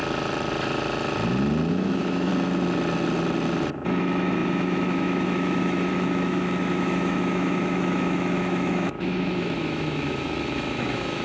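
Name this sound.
diesel engine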